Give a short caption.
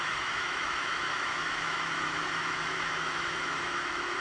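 Romet Ogar Caffe 125's 125 cc single-cylinder engine running under way, heard under a steady rush of wind and wet road noise.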